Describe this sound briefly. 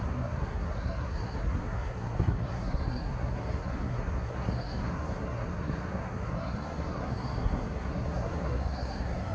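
Wind buffeting the microphone, a steady low rumble.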